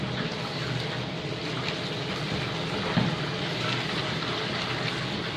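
Wire potato masher working boiled potatoes and cream in an aluminium pot: wet squelching and scraping against the pot, over a steady hiss.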